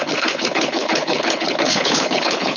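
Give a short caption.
Jaeger 2 hp single-cylinder hit-and-miss engine running on its own with its flywheels spinning: a fast, continuous mechanical clatter.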